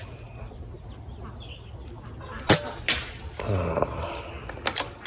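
A single air rifle shot cracks about two and a half seconds in. A fainter crack follows about half a second later as the pellet hits the steel reset target downrange. A short honking bird call and a few quick sharp clicks come after.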